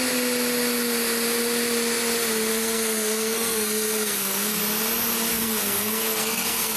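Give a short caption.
Pro stock pulling tractor's turbocharged diesel engine at full throttle under load, pulling the sled.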